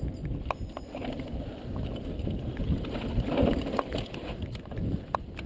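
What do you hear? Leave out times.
Lapierre Froggy 518 mountain bike rolling fast down a dirt trail: a continuous rumble of tyres on dirt and gravel, with frequent rattles and knocks from the bike over the bumps.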